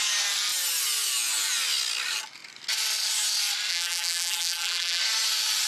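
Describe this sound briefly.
Angle grinder with a green sanding disc grinding a steel rebar sword, a steady rasping with a wavering motor whine.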